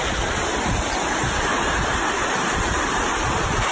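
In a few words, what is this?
surf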